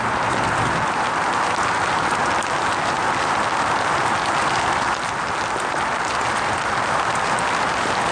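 Small wood fire of hazel sticks burning in a stick stove, crackling with frequent sharp pops over a steady hiss.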